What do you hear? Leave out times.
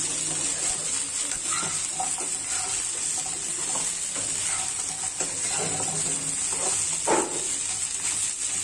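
Mixed vegetables sizzling in oil in a non-stick kadai with a steady frying hiss. A metal spatula stirs them, giving scattered scrapes and taps against the pan.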